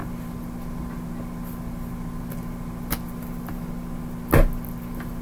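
Tarot cards being handled and shuffled, with a few faint clicks, then one sharp slap of cards against the table about four and a half seconds in. A steady low hum runs underneath.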